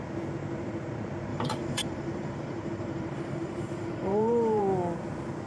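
A metal spatula scraping and clinking against a ceramic bowl as cooked noodles are served, with a couple of sharp clinks about two seconds in and another near the end. Under it runs a steady motor hum. A short tone rises and falls about four seconds in.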